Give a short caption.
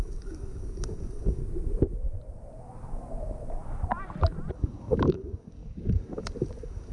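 Muffled underwater sound from a camera held below the surface: a low rumble and swish of water moving past it, with scattered faint clicks.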